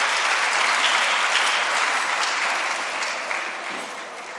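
Audience applauding in a large hall, the clapping slowly dying away.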